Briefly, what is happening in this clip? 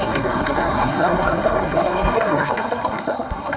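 Scuba divers breathing through their regulators, recorded underwater: three long swells of exhaled bubbles, with shorter hisses of inhaling between them.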